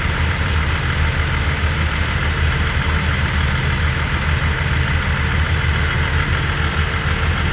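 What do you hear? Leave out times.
DE10 diesel-hydraulic locomotive hauling 24-series coaches away.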